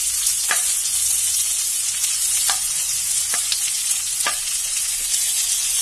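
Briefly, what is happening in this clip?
Sliced shallots sizzling in hot oil in a nonstick frying pan, stirred with a wooden spatula that gives a few short knocks against the pan.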